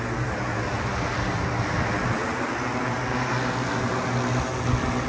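Quadcopter delivery drone's propellers running in a steady hum.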